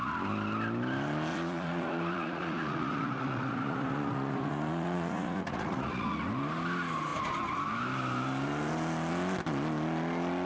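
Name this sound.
rally car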